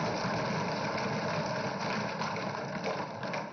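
Many hands thumping on wooden assembly desks in a loud, dense, rapid clatter, the customary show of approval in the house. The clatter thins out near the end.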